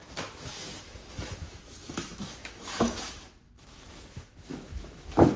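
Handling noise from unpacking: scattered knocks and clicks with light rustling, and a sharper knock about five seconds in.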